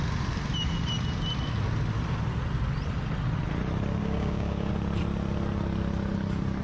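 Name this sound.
road traffic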